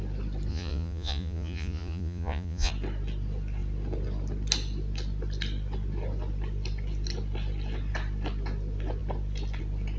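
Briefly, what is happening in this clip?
Close-miked chewing of chicken chow mein: a dense, irregular run of small wet mouth clicks and smacks, over a steady low hum.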